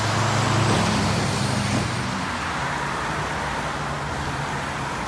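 A motor vehicle's engine, a low steady hum that is loudest about a second in and fades after about two seconds, over general street traffic noise.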